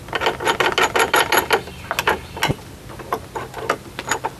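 Metal clicks of a small open-end wrench and nut as bolts are loosened off a threaded steel rod: a quick run of clicks for about the first two seconds, then a few scattered single clicks.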